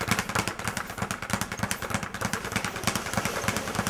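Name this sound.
speed bag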